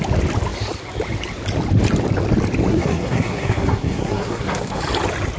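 Wind buffeting the microphone over choppy river water slapping against a small metal boat's hull, with scattered small irregular knocks.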